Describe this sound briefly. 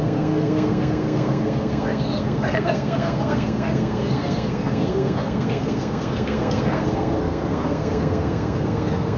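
Steady droning hum of an airliner cabin during boarding, with passengers talking indistinctly in the aisle.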